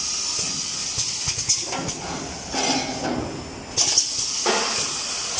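Pneumatic butter cup filling and sealing machine running, with several short, sharp hisses of compressed air as its air cylinders exhaust. The strongest hiss comes about four seconds in, over a steady clatter of machinery.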